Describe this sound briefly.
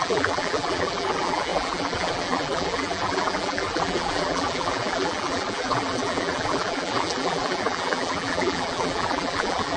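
Running water: a steady, even rush like a flowing stream.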